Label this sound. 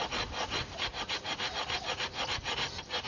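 hand saw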